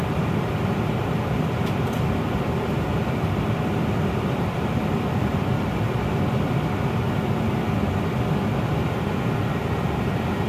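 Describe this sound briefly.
Steady cabin noise inside a Boeing 777-200 in flight: a constant low roar of engines and airflow, with faint steady tones above it.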